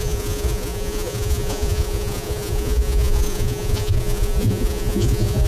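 A steady one-pitch hum, with a short low thump about three and a half seconds in.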